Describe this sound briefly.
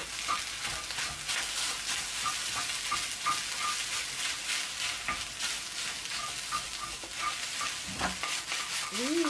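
Rice and egg frying in a small cast-iron skillet over a gas flame, stirred with a wooden spatula: a steady sizzling hiss with frequent scrapes and taps of the spatula against the pan.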